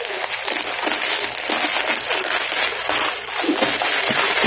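Plastic bubble wrap crinkling and rustling as scissors cut through it, with irregular snips and crackles.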